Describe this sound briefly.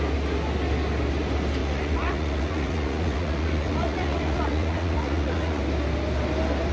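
Steady loud low rumble of background noise with faint, indistinct voices.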